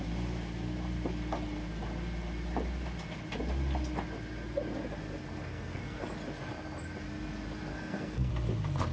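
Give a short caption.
Rock-crawling Jeeps' engines running at low speed and revving up and down as they climb over boulders, with scattered knocks and scrapes of tyres and underbody on rock.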